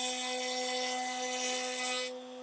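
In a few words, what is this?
CNC router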